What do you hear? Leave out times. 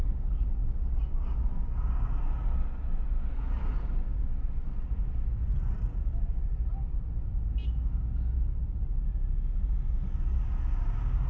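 Steady low road and engine rumble of a car driving through town traffic, heard from inside the car.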